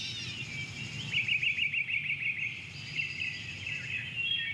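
Birds singing, with chirps and a rapid trill of evenly repeated notes about one and a half seconds in, over a low steady background rumble.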